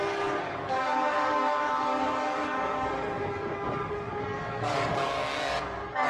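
Truck air horns sounding in long held blasts, the chord of tones changing a few times as parading trucks pass.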